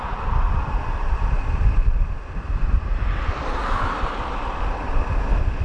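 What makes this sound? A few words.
road traffic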